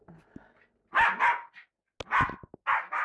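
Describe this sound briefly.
Bichon Frise barking during play, about eight short barks in a row.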